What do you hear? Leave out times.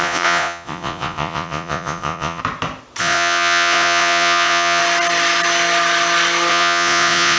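Electric stick blender running in a bowl of soap oils, mixing clay and colloidal oats into them.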